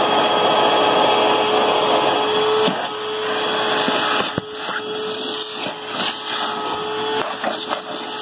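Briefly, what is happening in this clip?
Vacuum cleaner running with a crevice nozzle sucking over car carpet and upholstery: a steady motor whine over rushing air, its pitch and loudness wavering as the nozzle is moved, with a few sharp knocks of the nozzle against the trim.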